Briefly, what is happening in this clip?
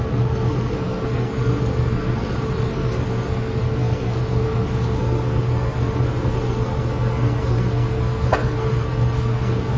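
A steady low mechanical hum.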